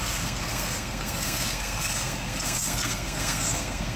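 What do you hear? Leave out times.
Diesel engine of the concrete pumping equipment running steadily, a constant low rumble, with a few faint knocks.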